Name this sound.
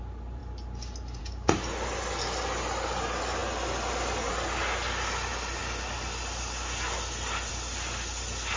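gas torch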